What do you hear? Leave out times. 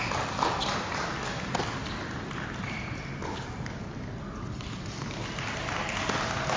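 Tennis ball being struck by rackets and bouncing on an indoor hard court, with the sharp hits echoing in a large hall over a low background of spectators.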